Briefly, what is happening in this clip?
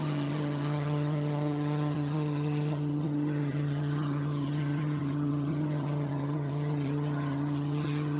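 Lifted pickup truck doing a smoky burnout, its engine held at steady high revs on one unchanging note over a hiss of spinning tyres.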